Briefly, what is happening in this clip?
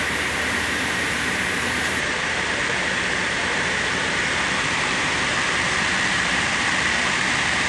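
Steady machine noise from a log sawmill line, with the infeed conveyor and multi rip saw motors running.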